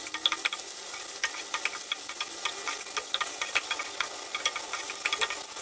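Wooden spatula stirring eggplant slices in a nonstick kadai: faint, irregular small taps and scrapes against the pan over a light sizzle of frying.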